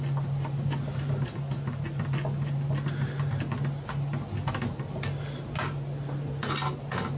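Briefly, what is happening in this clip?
A screwdriver turning the mounting screws of a CPU heatsink-fan housing down to hand tight, with irregular light clicks and scrapes of the metal tip in the screw heads and a few sharper clicks. A steady low hum runs underneath.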